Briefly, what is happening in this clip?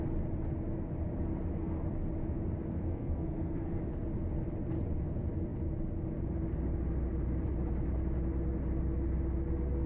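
Loud steady engine and road noise of a moving vehicle, recorded by its dashcam inside the cab.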